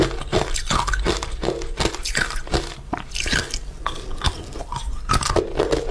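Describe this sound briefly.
Close-miked crunching and chewing of powdery frozen ice coated in matcha green tea powder, a fast continuous run of crunches.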